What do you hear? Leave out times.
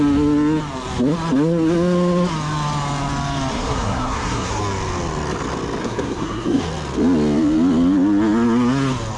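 2001 Yamaha YZ125's two-stroke single-cylinder engine being ridden hard, revving up and falling back several times as the throttle is opened and rolled off.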